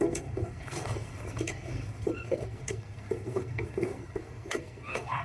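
A metal spoon working a mound of sticky cooked glutinous rice in a frying pan: irregular light clicks and scrapes of metal on the pan with soft squishing of the rice, over a steady low hum.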